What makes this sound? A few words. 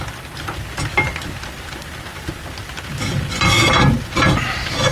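stove lid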